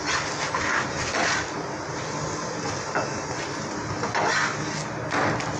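A flat spatula scraping and knocking against a tawa griddle as a stuffed paratha is pressed and turned on it: about six short sharp scrapes spread a second or so apart, the loudest near the end.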